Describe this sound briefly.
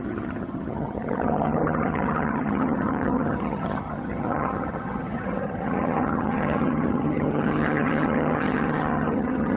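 A vintage biplane's piston engine and propeller droning as it flies aerobatics.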